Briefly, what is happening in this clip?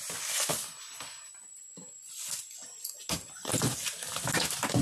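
Irregular rustling, scraping and bumping from a wriggling pet macaque and its cloth rubbing against the holder and close to the phone microphone.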